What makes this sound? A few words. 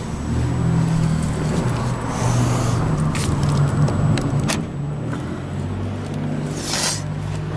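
car door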